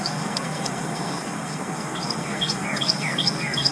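A bird calling a quick run of repeated two-part notes, each a falling then a rising whistle, about three a second, starting about halfway through, over faint high chirping and a steady low outdoor background.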